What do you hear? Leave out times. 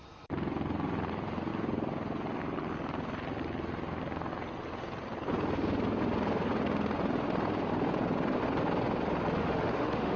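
MV-22 Osprey tiltrotor on the ground with its twin turboshaft engines running and proprotors turning: a steady, dense rumbling drone.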